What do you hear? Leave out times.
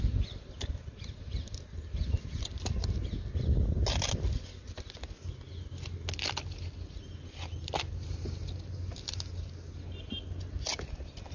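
Tapping knife cutting and knocking at the flower stalks of a palmyra palm: irregular sharp knocks and scraping cuts, a few much louder strikes among them.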